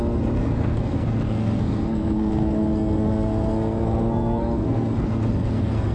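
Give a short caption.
Motorcycle engine running at road speed, its pitch rising and falling several times with the throttle, over a steady rushing wind and road noise.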